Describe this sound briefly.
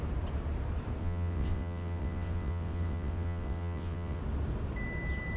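Steady low rumble of road and engine noise inside a moving car's cabin.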